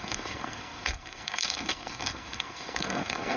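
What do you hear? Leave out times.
Hatchet blade striking firewood.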